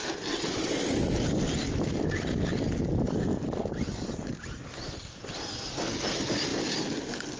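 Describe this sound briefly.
Arrma Kraton 6S RC monster truck driving close by: its brushless electric motor whines high, rising and falling with the throttle, over tyre noise on dirt.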